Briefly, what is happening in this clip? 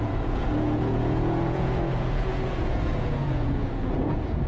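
Chevrolet C7 Corvette Grand Sport's 6.2-litre V8 heard from inside the cabin at track pace, its note rising as it pulls up through the revs and falling back as it lifts for corners, again and again over steady road and wind noise.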